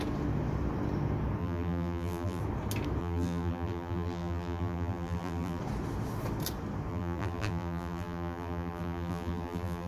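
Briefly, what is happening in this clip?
A steady motor-vehicle rumble, with scattered light clicks and knocks from the plastic door trim panel being pulled off its clips.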